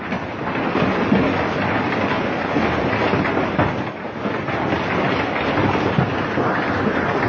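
Heavy rain mixed with hail pelting down: a steady, dense hiss of countless small impacts.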